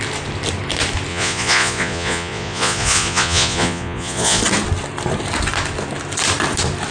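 Plastic bubble wrap crinkling and crackling as it is cut with scissors and pulled back off a cardboard box, in irregular sharp crackles.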